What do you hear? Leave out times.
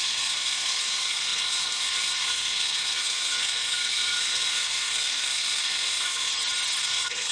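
Electric drill boring into wood with large wood-boring bits, the motor whining steadily as the bit shaves the wood.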